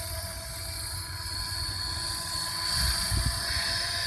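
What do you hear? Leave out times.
Radio-controlled scale model Gazelle helicopter on T-Rex 600 mechanics in flight: a steady high whine from its rotor and drivetrain that slowly swells and fades as it moves around, with occasional low rumbles underneath.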